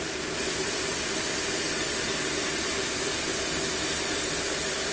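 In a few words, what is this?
noise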